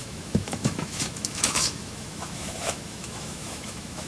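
Hairbrush drawn through long, fine hair: a few faint, soft, scratchy rustling strokes in the first three seconds.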